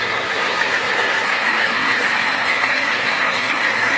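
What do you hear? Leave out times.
Ford Super Duty pickup's diesel engine idling steadily.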